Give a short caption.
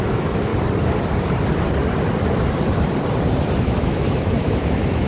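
Mountain stream pouring over rock ledges in a small waterfall, white water rushing and churning between boulders in a steady, dense rush.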